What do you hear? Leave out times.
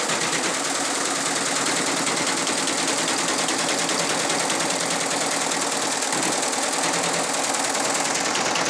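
Multi-head computerized embroidery machine stitching, its needles running in a fast, even rhythm.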